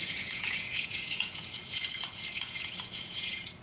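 Long bar spoon stirring crushed ice and liquid in a glass tumbler: a continuous light, high clinking and crunching of ice against the glass.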